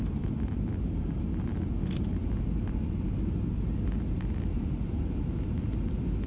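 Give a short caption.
Cabin noise in a Boeing 737-800 on approach with flaps extended: a steady low rumble of the engines and airflow. A faint steady hum and a few light clicks sit under it.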